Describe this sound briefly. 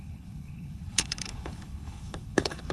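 Small plastic clicks, rattles and knocks of a bait container being handled and opened in a kayak.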